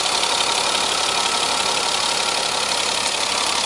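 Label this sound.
diesel engine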